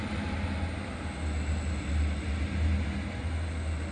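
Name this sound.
diesel locomotive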